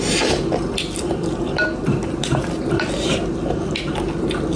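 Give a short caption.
Close-up eating sounds: chewing and slurping noodle soup, with a wooden spoon clicking and scraping against a glass bowl in many short knocks.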